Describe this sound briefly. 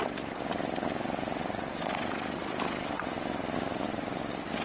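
Domestic cat purring steadily, heard close up, with a few short soft clicks scattered through it.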